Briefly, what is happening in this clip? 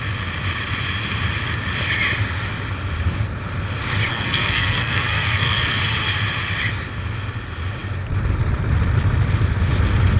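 Airflow rushing over the microphone of a paraglider pilot's camera in flight.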